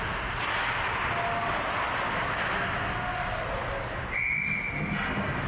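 Indoor ice hockey rink ambience: echoing scrape of skates and clatter of sticks and puck from play at the far end of the ice. There is a sharp crack about half a second in and a short high tone a little before the end.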